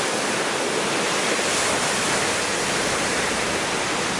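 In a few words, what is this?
sea waves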